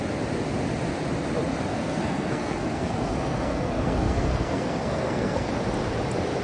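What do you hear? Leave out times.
Fast-flowing mountain river rushing over rocks, a steady, even noise.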